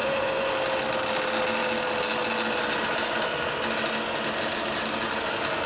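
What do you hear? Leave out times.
Variable-speed Bridgeport milling machine head running, its whine slowly falling in pitch as the spindle speed is cranked down, over a steady hum.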